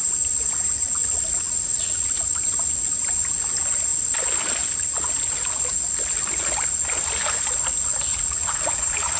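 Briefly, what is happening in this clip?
Water splashing and sloshing as a person wades through a shallow stream.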